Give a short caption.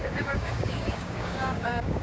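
A small open tour boat under way.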